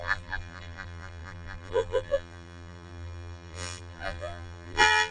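Car horn sounding on its own as the gear selector is moved, a fault in the car: a string of short toots, then one longer blast about five seconds in.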